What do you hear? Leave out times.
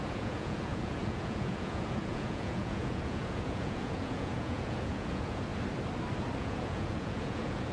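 River rapids at a waterfall, whitewater rushing over rocks in a loud, steady, unbroken rush of churning water.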